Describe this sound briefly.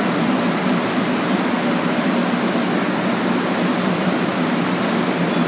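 Steady running noise inside a 1966 MR-63 rubber-tyred Montreal metro car in a tunnel.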